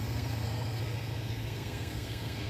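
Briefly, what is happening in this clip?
Union Pacific freight train led by an SD70-series diesel locomotive: engine drone as it approaches.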